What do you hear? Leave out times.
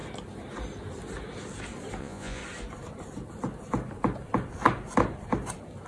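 Knife scoring through the crisp crust of a baked ma'moul madd slab in a metal baking pan.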